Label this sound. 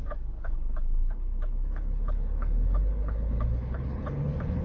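truck indicator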